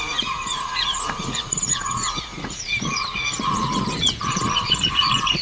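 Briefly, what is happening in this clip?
Marsh soundscape.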